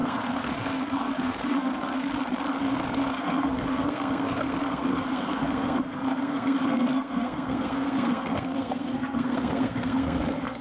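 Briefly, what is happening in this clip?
Wind and road noise on a bike-mounted action camera riding in a group of road cyclists: a loud, steady rush with a constant low drone underneath.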